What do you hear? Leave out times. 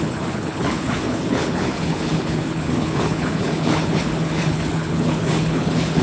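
Crane's diesel engine running hard, a steady heavy rumble with a constant hum and some clatter.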